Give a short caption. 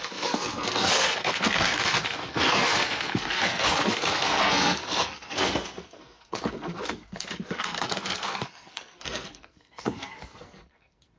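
Paper gift wrapping and packaging being torn, crinkled and pulled off a box by hand, with small knocks as the box is handled.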